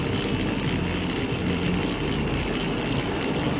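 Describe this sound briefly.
Small battery-driven electric motor spinning an old clock face mounted on a coiled spring, a steady fast whirring rattle.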